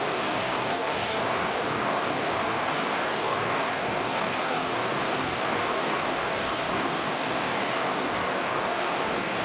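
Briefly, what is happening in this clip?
A 23,000-cans-per-hour canning line running: a loud, steady mechanical din with a dense, unbroken clatter of cans and machinery.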